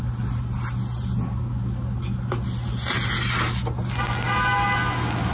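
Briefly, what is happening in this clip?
Pages of a paperback book turned by hand: soft paper rustles.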